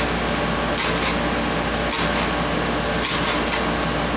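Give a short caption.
Chef's knife chopping fresh basil leaves on a cutting board.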